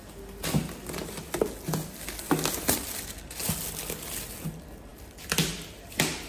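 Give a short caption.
Black plastic bag packaging crinkling and tearing as it is cut open and pulled away from a cardboard box, in irregular rustling bursts with sharp crackles.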